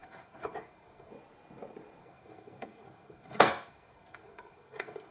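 Screwdriver undoing the single screw that holds the front cover of a solar charge controller, a few light ticks and scrapes, with one sharp clack about three and a half seconds in as the tool or cover knocks against the case.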